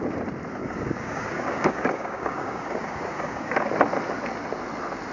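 Wind buffeting the microphone of a camera on a moving bicycle, with steady rolling noise. A few short sharp knocks come in pairs, two about one and a half seconds in and two about three and a half seconds in.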